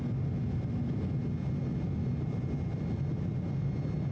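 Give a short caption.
Cabin noise of an Embraer E190 in its climb after takeoff: a steady, loud low rumble from the wing-mounted GE CF34-10E turbofans, with faint steady engine whine tones above it.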